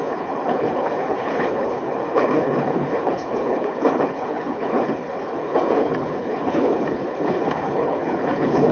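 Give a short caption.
Local train running along the line, heard from inside the carriage: a steady rumble of wheels on rails that swells and eases a little, with occasional clacks from the track.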